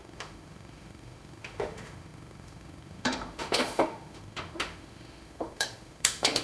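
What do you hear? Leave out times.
Stainless-steel kadai being set down on a gas stove's metal pan supports.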